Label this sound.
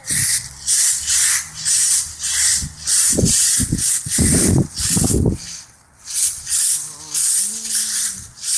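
walking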